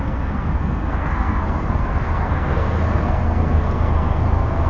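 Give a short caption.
Lifan X60's 1.8-litre VVT four-cylinder engine idling, heard at the exhaust as a steady low note.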